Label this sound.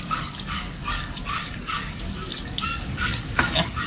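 puppy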